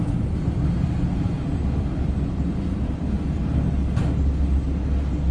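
Loaded autorack freight cars rolling past a level crossing, heard from inside a car; the rolling rumble thins about one and a half seconds in, leaving a steady low hum, with a single short clank about three and a half seconds in.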